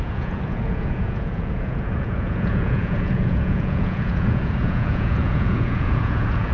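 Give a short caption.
Wind buffeting the microphone.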